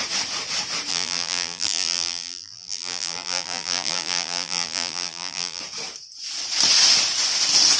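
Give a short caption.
Hand saw cutting through a green tree branch in a quick, regular back-and-forth rhythm.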